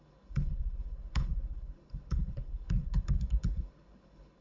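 Typing on a computer keyboard: a quick, uneven run of key clicks that starts about half a second in and stops near the end.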